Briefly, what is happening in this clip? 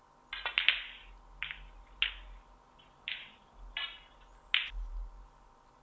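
Snooker balls clicking.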